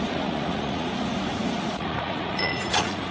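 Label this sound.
machinery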